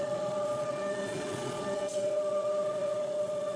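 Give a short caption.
HSD spindles of a woodworking CNC router running at high speed and cutting a particleboard panel: a steady high-pitched whine of several tones over a rushing noise.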